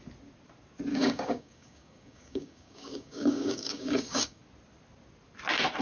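Kinetic sand being packed into a plastic mould and scraped level with a knife blade. It gives a soft, gritty crunch in four separate strokes, the longest about halfway through.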